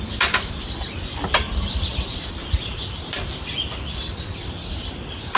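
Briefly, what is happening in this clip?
Scattered clicks, taps and clunks of metal parts and tools as a Honda Ruckus 50 engine is worked loose from its aluminium transmission case, with four louder knocks spread through.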